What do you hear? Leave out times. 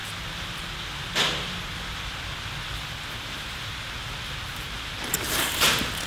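A Veto Pro Pac MB2 tool bag being handled.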